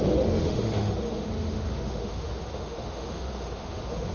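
Ragasa 4x4 truck's diesel engine idling, a low pulsing rumble that settles lower in the first second, over a steady high-pitched drone of insects.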